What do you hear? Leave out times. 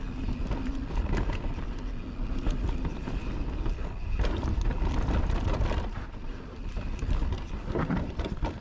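Canyon Torque Mullet CF8 full-suspension mountain bike riding down a freeride trail. Its tyres rumble steadily over dirt and rocks, with frequent sharp rattles and knocks from the bike over bumps.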